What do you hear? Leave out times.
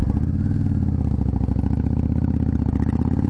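Yamaha XVS650 bobber's air-cooled V-twin engine pulling at low revs.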